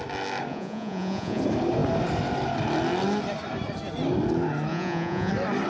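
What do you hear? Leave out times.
Two drift cars, one a Nissan 200SX, sliding in tandem with engines revving hard and falling back again and again, with tyre squeal and skidding.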